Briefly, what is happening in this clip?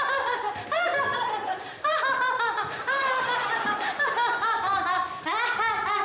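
A woman in a fit of laughter, laughing in long, high-pitched bouts broken by short pauses.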